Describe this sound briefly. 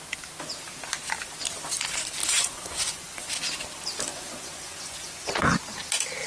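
Handling noise of a power cable and a plastic 12 V cigarette-lighter socket and plug: faint rustles and small clicks.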